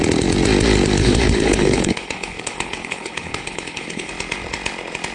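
Two-stroke Holzfforma G660 chainsaw engine driving a Lewis MK2 capstan winch, running steadily as it hauls in the cable. About two seconds in it drops sharply to a fainter, more distant engine note with a fast, even ticking.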